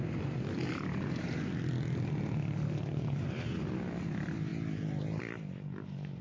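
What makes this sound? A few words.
motorcycle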